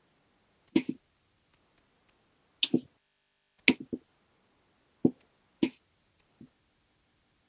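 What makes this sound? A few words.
computer mouse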